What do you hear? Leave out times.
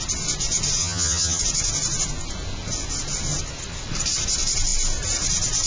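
Charcoal scratching and rubbing across drawing paper.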